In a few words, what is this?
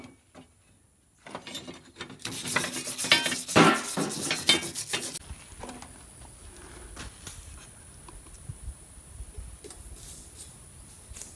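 metalworking tools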